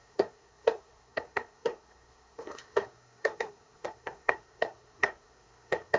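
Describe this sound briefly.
Chalk on a chalkboard as characters are written.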